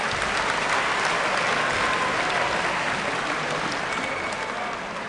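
Concert audience applauding, the clapping rising quickly and then dying away near the end.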